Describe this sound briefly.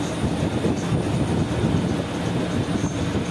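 Cabin noise of an SETC AC seater-cum-sleeper bus cruising at highway speed: a steady engine drone under continuous road and wind noise, with no change in pace.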